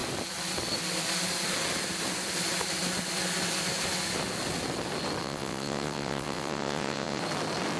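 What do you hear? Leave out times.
Electric motors and propellers of a MikroKopter XY8 coaxial quadcopter (eight rotors) buzzing steadily in flight, the pitch wavering a little as the motors adjust, with wind rushing over the onboard microphone.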